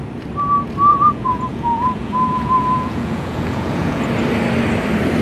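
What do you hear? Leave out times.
A person whistling a tune in short held notes and phrases.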